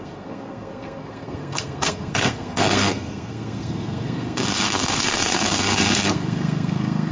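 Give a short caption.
Sharp metallic clicks and taps of pliers on a welded steel square tube.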